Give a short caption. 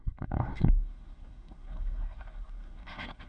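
Handling noise on the boat's hull-mounted camera as the RC boat is lifted out by hand.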